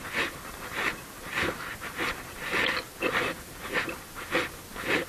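Footsteps at an even walking pace on a concrete path, a little under two steps a second.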